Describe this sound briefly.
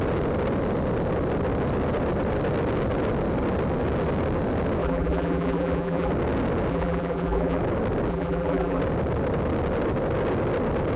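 Single-engine light aircraft's propeller and engine running in flight, mixed with heavy wind rush on the microphone of a camera mounted outside the plane. The sound is loud and steady, with no change in pitch.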